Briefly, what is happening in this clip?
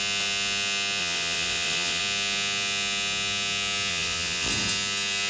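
Steady, faint electrical mains hum made of many unchanging tones, with a few soft clicks.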